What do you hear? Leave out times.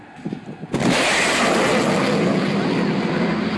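F/A-18 fighter jet's supersonic fly-by.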